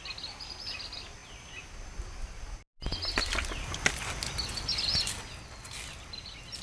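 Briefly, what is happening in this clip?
Outdoor ambience with small birds chirping.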